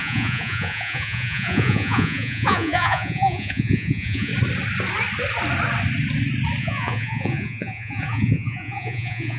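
Small waves breaking and washing up on a sandy shore, a steady rush of surf.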